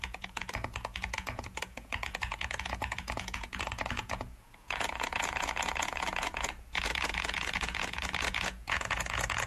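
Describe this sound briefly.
Fast, continuous typing on a mechanical keyboard fitted with Cerakeys V2 ceramic keycaps and Gateron Cream Soda linear switches in an aluminium KBDFans Tofu65 2.0 case.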